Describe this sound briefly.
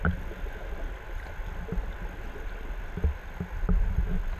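Muffled water sloshing and knocking around an underwater camera carried by a swimming snorkeler, with frequent irregular clicks over a low rumble.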